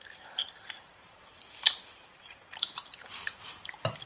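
A person chewing a bitten-off piece of Bar One chocolate bar. It is faint, with soft wet mouth clicks, one sharper click nearly two seconds in and a few more near the end.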